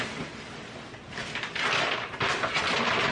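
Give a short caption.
Paper grocery bag being handled and opened.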